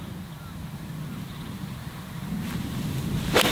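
Wind buffeting the microphone, building slowly, then a single crisp click near the end as an eight iron strikes a golf ball off the tee.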